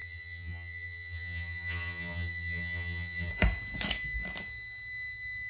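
Fluke 321 clamp meter's continuity beeper sounding a steady high beep while its test leads sit across a refrigerator compressor's common and start terminals: the beep shows the start winding has continuity. A few short handling knocks sound against it, the loudest about three seconds in.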